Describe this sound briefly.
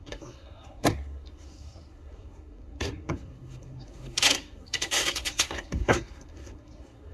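A sheet of OSB being handled and set into a wooden stud frame.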